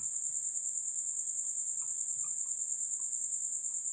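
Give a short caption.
A steady high-pitched trill, pulsing rapidly and evenly without a break, like a cricket chirping. A few faint ticks and soft taps are scattered through it.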